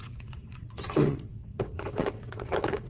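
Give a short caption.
A few sharp plastic clicks and knocks of a windshield suction-cup mount being handled and adjusted, with light handling rustle in between.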